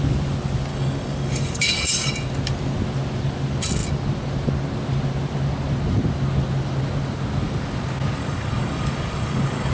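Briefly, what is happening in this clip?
Steady low machine hum over an even background rush.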